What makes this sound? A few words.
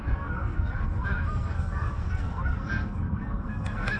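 geese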